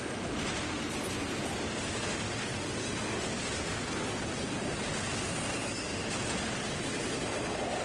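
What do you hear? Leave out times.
Double-stack intermodal freight cars rolling steadily past, a continuous loud rumble of steel wheels on rail, with brief high wheel squeals now and then.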